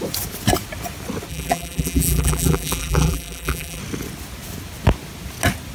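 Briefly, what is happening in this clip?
A house cat purring softly right at the microphone, with rubbing and knocking noises as it nuzzles the phone.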